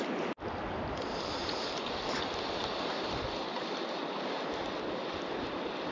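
Steady rush of river water flowing through a salmon pool, with an uneven low rumble of wind on the microphone. The sound cuts out for an instant about half a second in.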